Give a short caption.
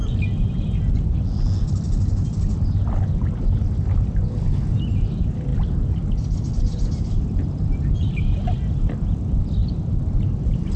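Wind rumbling on the microphone, with birds singing.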